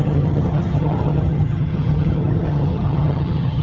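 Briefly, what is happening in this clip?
Jet roar from a formation of Chengdu F-7 fighters flying overhead, its pitch falling slowly as they pass.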